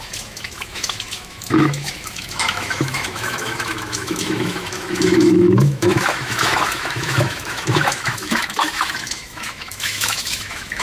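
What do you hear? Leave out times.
Scattered knocks and handling noises.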